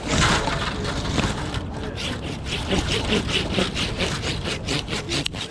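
Handsaw cutting through a tree limb in quick, even strokes, about four a second, starting about two seconds in.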